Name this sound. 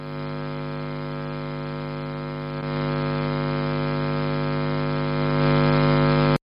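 mains hum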